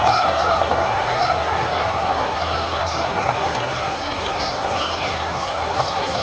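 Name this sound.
bird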